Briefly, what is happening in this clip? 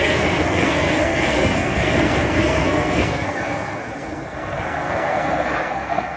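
A GWR Intercity Express Train (Class 800/802) passing close at speed.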